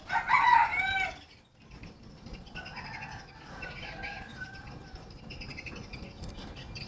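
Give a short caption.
Chickens calling on and off.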